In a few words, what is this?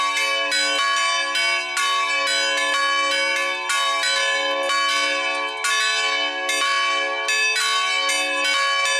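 church bell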